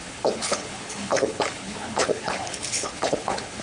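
A person gulping down a drink from a glass close to the microphone: a steady run of swallows, mostly in pairs, about one pair a second.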